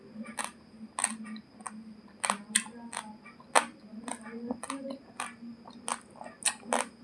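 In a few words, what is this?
chewing rice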